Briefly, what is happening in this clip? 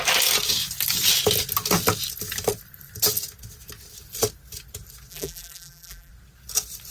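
Costume jewelry being handled and set down: scattered light clicks and clinks of metal chains, beads and pendants.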